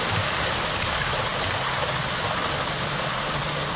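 H0-scale model train, a diesel locomotive hauling passenger coaches, running along the track with a steady rushing rumble of wheels on rail and a faint motor hum, easing slightly as it moves away.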